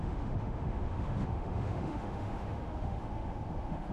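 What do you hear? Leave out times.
Water rushing and splashing around an inner tube as it slides through a bowl water slide and down an enclosed tunnel, with wind buffeting the microphone.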